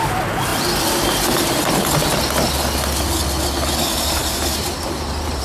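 Radio-controlled 6x6 truck driving over leaf litter: a steady high whine from its electric motor and gears, with a few sharp crackles of dry leaves and twigs under its wheels about one and a half seconds in.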